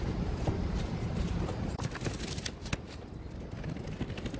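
A steady low outdoor rumble, with scattered light clicks and rustles as a plastic iced-coffee cup and a fork are handled at a table.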